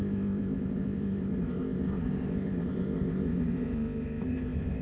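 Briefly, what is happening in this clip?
Can-Am ATV's V-twin engine running steadily under way.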